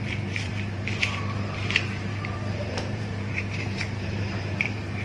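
Kitchen knife cutting into and scraping the seeds out of spiny gourds (kantola): a series of faint short crisp cuts and scrapes, irregularly spaced, over a low steady hum.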